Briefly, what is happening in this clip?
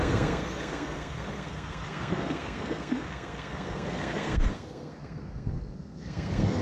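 Small waves breaking and washing up over wet sand.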